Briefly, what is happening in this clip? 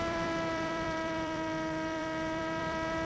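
Electric motor and propeller of a Mini Arrow RC flying wing, heard up close from a camera mounted on the plane.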